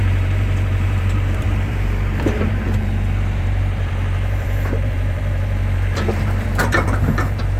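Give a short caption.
Komatsu WB-150AWS backhoe's diesel engine running steadily while its hydraulic thumb and bucket grab logs.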